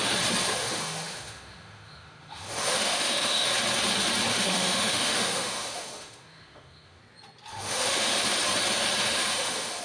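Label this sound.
sewing machine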